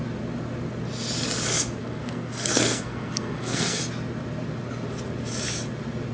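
A person slurping rice noodles from a bowl of noodle soup, four short slurps with the second the loudest.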